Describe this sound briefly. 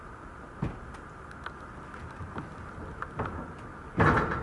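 A Maltese puppy scrabbling about in a wire playpen: a few faint clicks.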